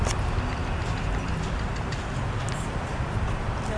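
Outdoor background: a low, steady rumble with a few faint, sharp clicks scattered through it.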